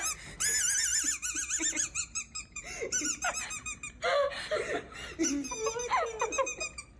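A teenage boy laughing with a swallowed dog-toy squeaker in his throat, so each breath comes out as a high, wavering squeak, over and over. Other people's laughter joins in about halfway through.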